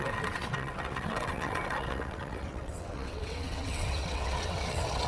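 Small garden-railway model locomotive running along the track: a faint mechanical whirring and clicking of its running gear, over a low rumble.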